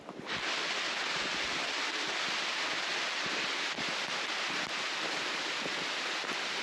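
A steady, even rushing hiss that cuts in abruptly under half a second in and holds level, with two sharp ticks about three and a half and four and a half seconds in.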